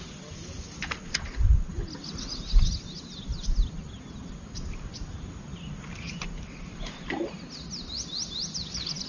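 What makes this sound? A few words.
outdoor ambience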